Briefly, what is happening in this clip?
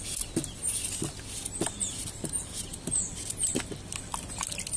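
Knife cutting raw pumpkin into cubes in the hand, with the pieces dropping into water in a stainless steel bowl: irregular small clicks, cuts and plops.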